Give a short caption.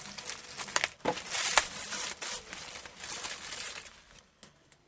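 Plastic packaging crinkling and tearing as a black plastic wrap is pulled and crumpled off a grey poly mailer, full of sharp crackles.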